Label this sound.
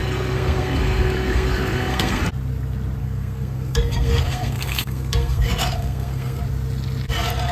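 frying food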